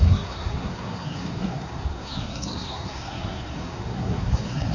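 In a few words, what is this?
birds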